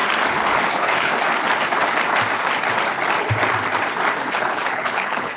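Audience applauding, dense steady clapping that starts to die away near the end.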